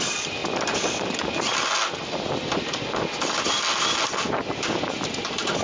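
Fast-forwarded sound of screws being taken out of the top panel of an outdoor air-conditioner condenser unit: a dense run of short clicks over steady noise.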